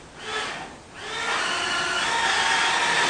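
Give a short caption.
Eachine E010 Tiny Whoop's small brushed motors and propellers whining, the pitch wandering up and down with the throttle and dropping away briefly several times. The craft is running as a hovercraft with a salad-bowl hull, skimming over a tiled floor.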